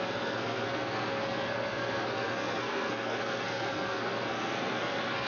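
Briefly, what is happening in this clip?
Hydraulic press brake's pump and motor running steadily at idle, a constant machine hum.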